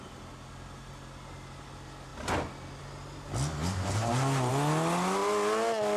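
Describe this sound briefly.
Off-road 4x4 race vehicle's engine revving hard in repeated up-and-down bursts.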